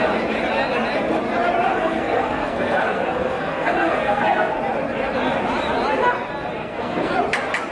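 Crowd chatter: many people talking at once, steady throughout, with a few sharp clicks right at the end.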